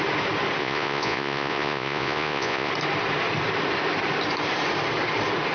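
Steady background hiss with a handful of faint, scattered clicks.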